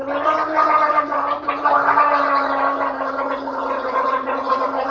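A person gargling, voicing one steady held pitch through a wet, bubbling gurgle: a mock drowning sound.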